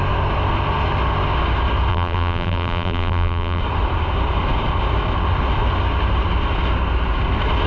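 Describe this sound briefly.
Motorcycle engine running while under way.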